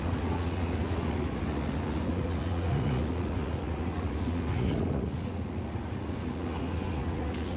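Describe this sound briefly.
A standing passenger train's diesel engine idling, a steady low hum.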